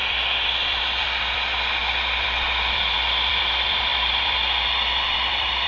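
Dremel butane soldering iron hissing steadily as its heated tip is held to a twisted wire joint to solder it.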